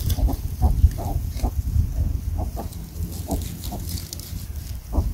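Pigs giving short, irregular grunts while rooting and eating on the ground.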